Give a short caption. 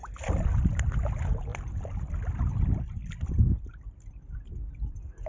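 Wind buffeting the microphone in uneven gusts, with scattered crackles.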